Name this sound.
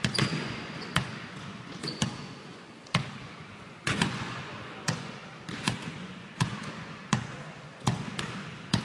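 basketball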